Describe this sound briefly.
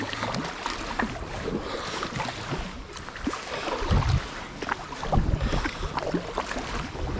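Kayak paddling: paddle blades splashing and dripping as strokes are taken, water moving along the hull of a Nucanoe Pursuit kayak.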